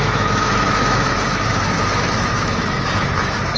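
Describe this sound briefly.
Diesel engine of a Hino tractor unit running as it reverses a container semi-trailer, with a reversing beeper sounding.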